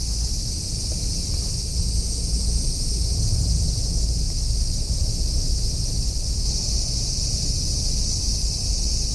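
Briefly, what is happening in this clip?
Steady, high-pitched insect chorus, with a faint low rumble underneath.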